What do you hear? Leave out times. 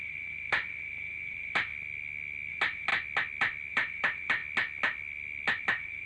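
Night insect ambience: a steady, high-pitched cricket drone.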